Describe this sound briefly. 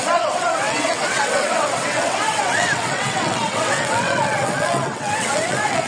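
Several people shouting and calling over one another, over the steady noise of flowing floodwater.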